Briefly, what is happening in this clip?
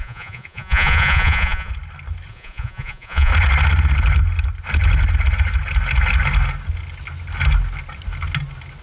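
Longarm quilting machine stitching, its needle going up and down rapidly.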